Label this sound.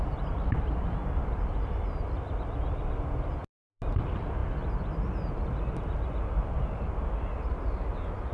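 microphone noise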